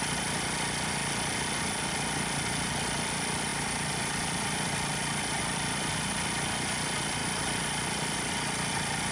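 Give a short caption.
Motorcycle engine running steadily while riding, heard from on the bike itself.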